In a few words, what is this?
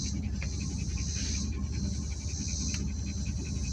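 insects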